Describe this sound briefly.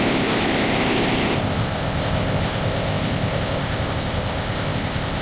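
Steady rushing roar of a flood-swollen, mud-laden mountain river running through flood debris.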